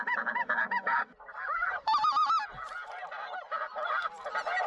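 A flock of snow geese calling overhead, many short honks overlapping without a break, with a higher-pitched run of calls about two seconds in.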